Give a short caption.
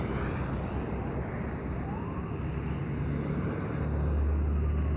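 Diesel engine of a wheeled tractor-backhoe running and revving, its pitch stepping up and down as it works to shift a minibus stuck on an embankment, over a steady hiss of traffic.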